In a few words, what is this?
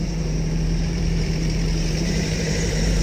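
engine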